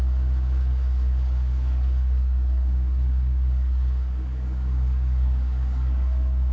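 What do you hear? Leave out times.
Asphalt-paving machinery running steadily: a deep, even engine rumble with a low hum over it.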